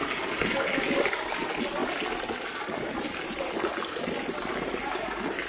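Garden fountain splashing steadily, with small water jets arching into a tiled channel of water.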